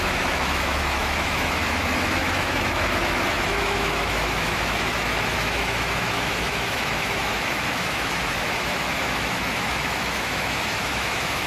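Heavy rain pouring steadily onto a wet street, an even hiss. Passing vehicles add a low rumble through the first half, then the rumble eases.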